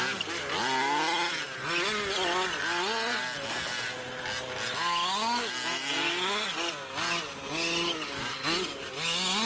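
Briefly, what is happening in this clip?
Several gas-powered 1/5-scale RC cars, among them a Losi 5ive, racing with their small two-stroke engines revving up and down as they accelerate and brake around the track.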